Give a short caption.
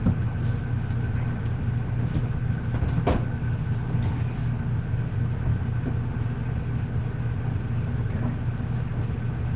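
Steady low machine hum with a faint steady high whine, broken a few times by sharp knocks and clunks as an over-the-range microwave is lifted and test-fitted into its cabinet opening.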